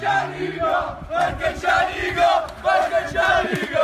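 A group of voices chanting or shouting together in a loud, rhythmic chant, with a beat roughly twice a second, in the manner of a football chant.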